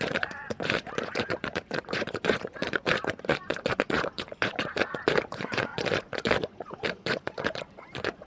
greifswald, fischmarkt: brunnen - the city, the country & me: fountain
gurgling drain of a fountain, playing children
the city, the country & me: october 7, 2010